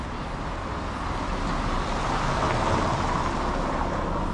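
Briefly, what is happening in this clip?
A motor vehicle passing close by.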